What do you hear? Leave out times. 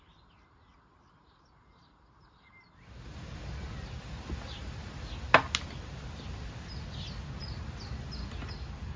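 Small birds chirping over a faint outdoor background.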